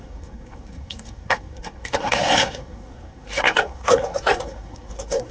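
Aluminium beer cans handled and set down on a tiled floor: a click, a brief noisy scrape, then three sharp metallic clinks with a short ring about a second apart, and a few lighter knocks near the end.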